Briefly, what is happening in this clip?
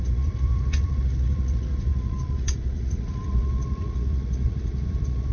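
Road and engine noise heard inside a moving vehicle's cabin: a steady low rumble with a faint, slowly wavering whine and a few short clicks.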